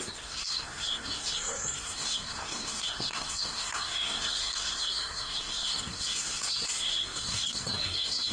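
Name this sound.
crow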